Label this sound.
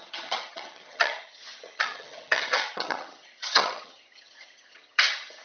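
hand tool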